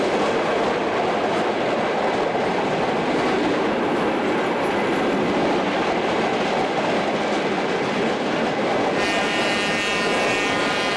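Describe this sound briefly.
A train running with a steady rolling noise of wheels on rails.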